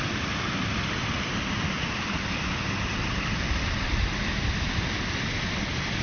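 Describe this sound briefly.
Mountain stream rushing over small rocky cascades, a steady even rush of water.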